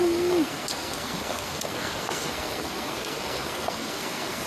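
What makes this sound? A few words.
forest ambience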